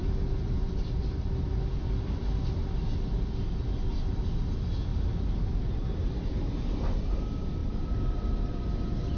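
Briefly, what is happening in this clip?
MRT Line 3 light-rail train running on elevated track, heard from inside the car: a steady low rumble of wheels and running gear.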